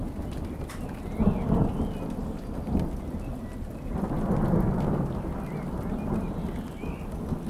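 Steady rain falling on several surfaces, with a low rolling thunder rumble that swells about a second in and again around four seconds in.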